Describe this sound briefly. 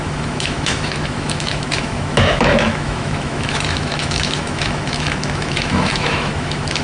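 A foil trading-card pack being snipped open with scissors and its wrapper crinkled as the cards are worked out.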